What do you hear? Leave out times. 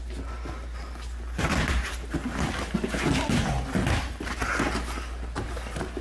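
Boxing gloves landing during sparring.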